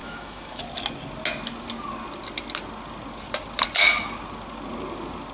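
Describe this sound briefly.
Ruger GP100 revolver being handled: a series of light metal clicks as the cylinder is swung out and turned.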